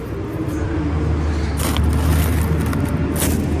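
A running motor with a steady low hum, and a couple of brief clicks, one about halfway through and one near the end.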